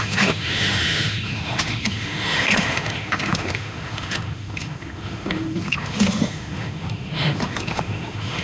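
Water splashing and sloshing in a plastic bucket of freshly caught small fish as a hand stirs through them. The splashes are sharpest at the start and again about two and a half seconds in, then thin out to faint scattered splashes and taps.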